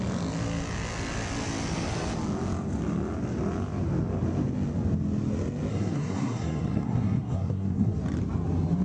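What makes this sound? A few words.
motorcycle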